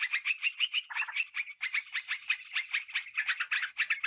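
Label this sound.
bulbul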